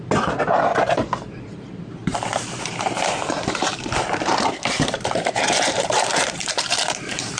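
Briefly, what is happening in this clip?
Foil wrappers of Bowman baseball card packs being torn open and crinkled by hand: a long run of crackly tearing and crinkling sounds with short pauses between them.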